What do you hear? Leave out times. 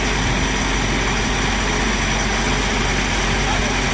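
Mobile crane's diesel engine running steadily as it hoists a load.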